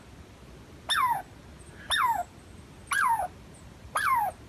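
Tree squirrel calling in alarm at the people and dog below: a short whistle that falls in pitch and starts with a sharp click, repeated about once a second, four times.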